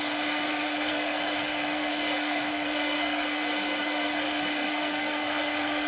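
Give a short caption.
CNC router spindle running at speed while a small end mill cuts thin acrylic sheet: a loud, steady whine over a hiss that does not change.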